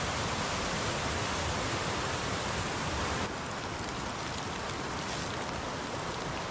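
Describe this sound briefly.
Rushing water of a river in full spate.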